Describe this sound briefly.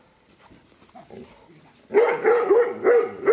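Dog barking in excitement at a prey toy being waved at it.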